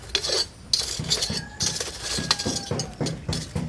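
Kitchen utensils clinking and knocking, with a run of quick knocks at about four a second from about a second in.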